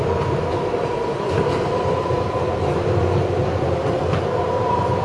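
R160 subway train running on elevated track, heard from inside the cab: a steady rumble of wheels on rail with a steady high whine over it.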